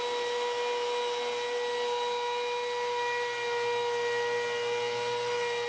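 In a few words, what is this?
router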